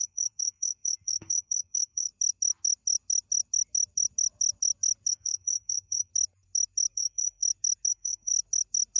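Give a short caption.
Cricket chirping in a fast, evenly spaced, high-pitched train.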